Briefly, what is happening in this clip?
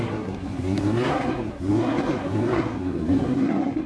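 Shelby GT500 Mustang's supercharged V8 running as the car is driven slowly around a lot. The engine note rises and falls with light throttle several times.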